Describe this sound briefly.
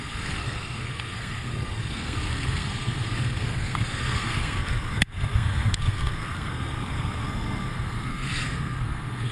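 Steady wind rushing over a helmet camera's microphone during flight under a ram-air parachute canopy, with one sharp click late on.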